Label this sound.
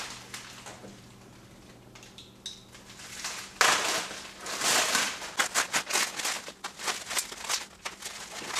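bubble wrap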